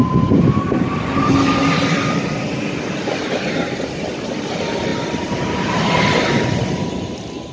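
Electric multiple unit running past close to the platform. It makes a steady high electric whine and a broad rushing rumble from the passing cars, with a few wheel knocks near the start. The sound fades away just before the end.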